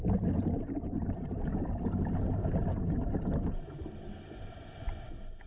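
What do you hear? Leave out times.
Scuba diver breathing through a regulator underwater: long, loud bubbling exhalations alternate with shorter, quieter hissing inhalations, about five breaths in all.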